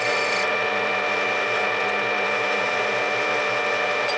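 Small metal lathe running steadily, a turning tool cutting a spinning quarter-inch brass rod. A single light click about four seconds in.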